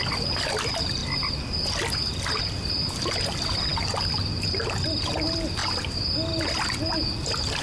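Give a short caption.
Frogs croaking in short runs of a few calls at a time, over a steady, high, pulsing insect trill and scattered small clicks.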